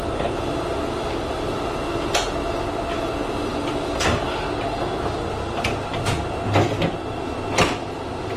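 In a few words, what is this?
plastic panel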